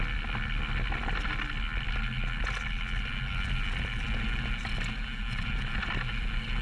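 Downhill mountain bike running down a dirt trail, heard through cameras mounted on bike and rider: wind buffeting the microphones over tyre noise and the bike's rattle, with several knocks from bumps and one loud, sharp knock near the end.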